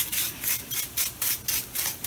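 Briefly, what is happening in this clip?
Bristle paintbrush stroking orange shellac onto a painted wooden wagon wheel.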